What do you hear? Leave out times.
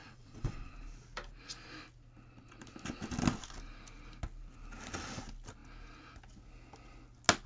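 Gold Rush mini helmet box being opened and unpacked by hand: cardboard tearing and scraping and plastic wrap crinkling, broken by sharp clicks and knocks.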